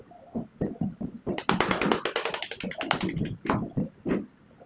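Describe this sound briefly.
Rustling and rubbing of cotton tying tape being threaded and pulled through the copper end windings of a motor stator, in short irregular scrapes.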